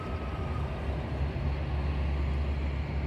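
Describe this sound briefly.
Passenger train of double-deck coaches hauled by EP1P and EP20 electric locomotives rolling past at a distance: a steady low rumble of wheels on rails.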